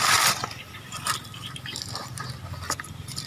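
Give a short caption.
Dry, charred banana-leaf wrapping crackling and rustling as hands handle it.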